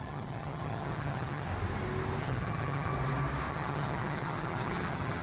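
Road traffic: a motor vehicle's low engine hum and road noise build up about half a second in and then hold steady.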